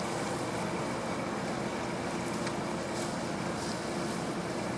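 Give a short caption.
Hard plastic coolant reservoir being handled and slid forward in its mount.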